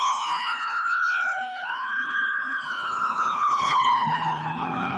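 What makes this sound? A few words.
siren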